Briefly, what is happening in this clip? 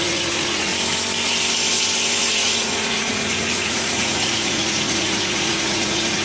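Plastering machine running steadily with its mixing shaft turning in the hopper: a constant mechanical hum under a dense hiss.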